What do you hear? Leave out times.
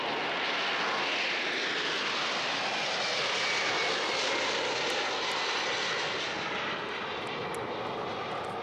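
Jet aircraft engines running loud as a plane passes low over the airport.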